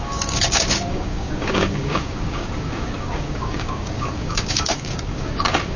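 Crunching as a WASA whole grain crispbread is bitten and chewed: a burst of loud crunches about half a second in and another around four and a half seconds in, with softer chewing crunches after each.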